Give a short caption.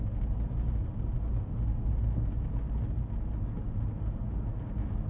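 Saab 96 V4 engine and road noise heard inside the cabin while driving: a steady low rumble.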